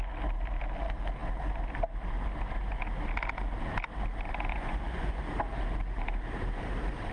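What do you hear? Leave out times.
Steady riding noise of a mountain bike on a grassy dirt track.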